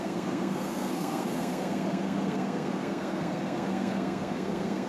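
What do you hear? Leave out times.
Vande Bharat electric train set creeping forward at walking pace.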